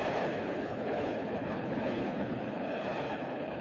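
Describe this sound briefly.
Double-stack intermodal freight cars rolling past close by: a loud, steady rumble and rattle of steel wheels on the rails, with a few sharp clicks.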